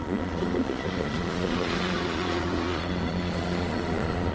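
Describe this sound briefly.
Freightliner Class 66 diesel locomotive's two-stroke EMD engine working as it approaches and passes, hauling a train of hopper wagons, with a steady high whine that drops in pitch as it goes by. The hopper wagons follow, rumbling and clattering over the rails.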